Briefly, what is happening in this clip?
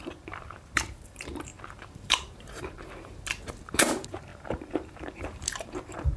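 Close-miked wet mouth sounds: lip smacks and sucking clicks from licking food off fingers.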